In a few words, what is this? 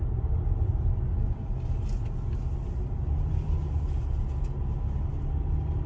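car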